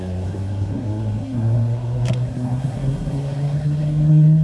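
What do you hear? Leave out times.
Electric train's traction motors heard from inside the passenger car.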